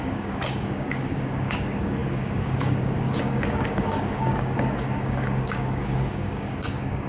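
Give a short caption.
Eating crispy fried sweet potato pieces.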